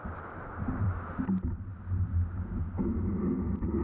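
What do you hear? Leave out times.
Muffled rumble and sloshing of shallow surf water around a metal detector being swept through the waves, with a few short knocks of handling on the detector shaft.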